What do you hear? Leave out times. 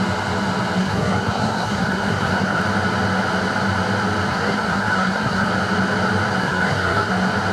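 Steady machine hum with an even hiss, holding one level with no changes.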